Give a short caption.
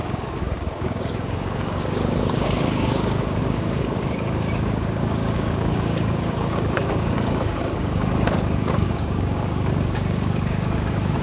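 Motorbike engine running steadily beneath the rider while it travels, with wind rushing over the microphone.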